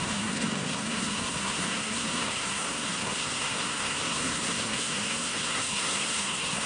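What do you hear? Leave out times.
Small gasoline engine of a portable cement mixer running steadily, turning the drum as it mixes a batch of concrete.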